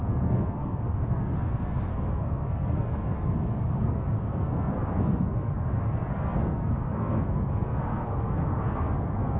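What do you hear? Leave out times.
A car's tyre and engine noise while driving at road speed.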